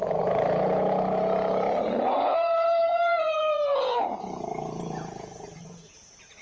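Asian elephant trumpeting: a loud, rough call lasting about four seconds. It turns into a clear high tone for its last second or so, which drops in pitch as it ends. A quieter, lower rumble follows and fades out about five and a half seconds in.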